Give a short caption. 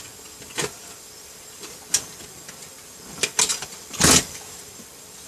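Hands handling plastic miniature circuit breakers, wires and a screwdriver on a metal mounting plate: scattered clicks and knocks.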